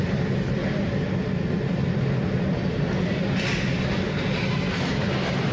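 Indoor ice rink during hockey play: a steady low rumble fills the arena, with two brief scraping or clattering sounds from skates or sticks about three and a half and four and a half seconds in.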